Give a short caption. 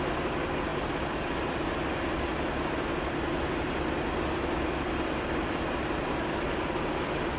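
MTU marine diesel main engine running steadily at idle while it warms up, a loud, even engine-room drone with a constant hum.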